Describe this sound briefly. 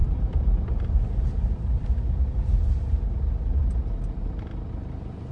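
Car engine and road noise heard from inside the cabin as the car drives.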